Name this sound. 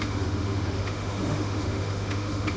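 touchscreen typing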